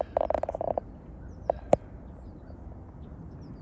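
An animal's harsh, rapidly pulsed call, lasting about a second, followed by two short sharp clicks just before the two-second mark, then a faint steady outdoor background.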